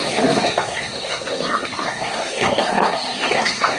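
Curry simmering and bubbling in pans on a gas stove, a steady faint watery hiss with small pops. There is a light knock about three seconds in.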